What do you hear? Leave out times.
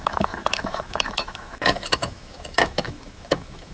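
Ratchet wrench clicking in short, irregular strokes as a nut on the third brake light bracket's stud is run down and tightened.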